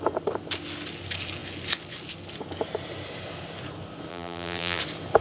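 Cling film crinkling and rustling, with a few light clicks, as wrapped burger patties are handled.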